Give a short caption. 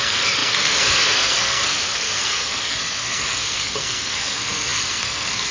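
Water sizzling and hissing in hot oil over golden-browned onions in a pot, stirred with a wooden spoon; the water was added to keep the onions from burning.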